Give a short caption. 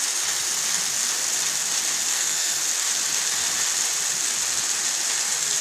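Rain falling steadily in a thunderstorm, a constant even hiss, with water pouring down from a roof edge.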